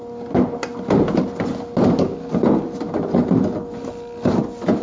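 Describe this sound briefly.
Hard plastic clicks, knocks and rattles in irregular clusters as a Volvo XC90 headlight assembly and its round bulb cover are handled and pushed back into place.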